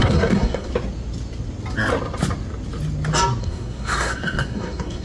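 A riding lawn mower's engine running down in its last fading pulses just after being switched off. After that it is quiet, with scattered small clicks and rustles.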